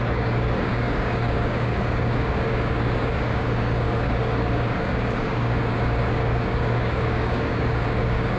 Su'ao Station, Taiwan - in the station hall
Sitting in the station hall, Ceilinged space station, When passengers rarely, Zoom H4n+ Soundman OKM II
7 November 2013, 13:08